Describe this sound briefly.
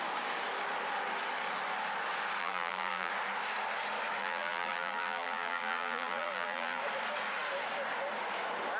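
Several IMCA Hobby Stock race cars running hard around a dirt oval, their engines making a dense, steady roar as they pass close together.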